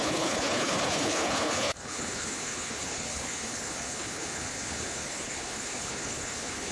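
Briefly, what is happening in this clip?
Rushing water, a steady even roar.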